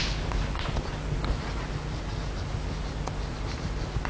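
Chalk writing on a blackboard: faint scratching strokes with a few sharp taps as the chalk strikes the board, the loudest just after the start.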